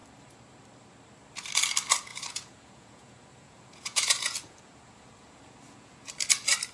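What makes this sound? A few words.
bead bars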